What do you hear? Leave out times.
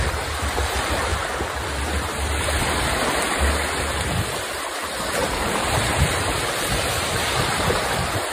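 Steady rush of wind and shoreline surf.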